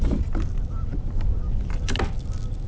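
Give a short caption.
Geese honking.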